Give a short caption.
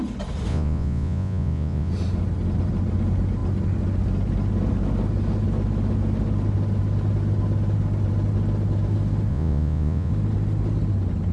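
A 1954 Chevrolet 3100's 235 inline-six engine is started cold on the choke, after a few clicks at the key.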